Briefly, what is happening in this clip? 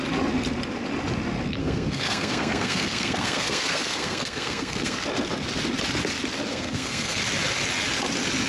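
Mountain bike rolling along a dirt trail: tyre noise and wind rush that swell and ease with speed, with scattered small knocks and rattles from the bike.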